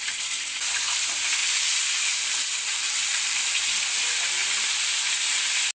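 Fish frying in hot oil in a wide pan: a steady sizzle of bubbling oil that stops suddenly near the end.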